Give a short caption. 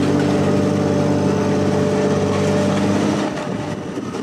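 A heavy diesel engine runs steadily.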